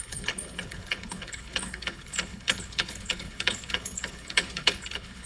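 Okuma line-counter trolling reel being cranked as monofilament line winds onto the spool, its mechanism giving a run of light, irregular clicks, several a second.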